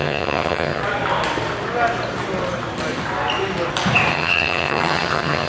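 Table tennis balls clicking off paddles and tables in a large, echoing hall, with short high squeaks of sneakers on the gym floor and indistinct chatter in the background.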